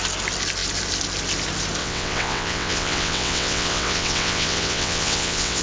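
Water spraying from a hose into a mortar pump mixer's filter tank, splashing into cement slurry, over the steady hum of the machine's motor.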